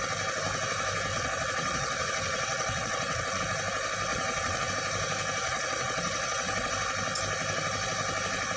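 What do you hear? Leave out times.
Mini excavator's diesel engine idling steadily.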